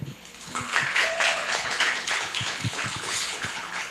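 Audience applauding, starting about a second in and thinning out near the end.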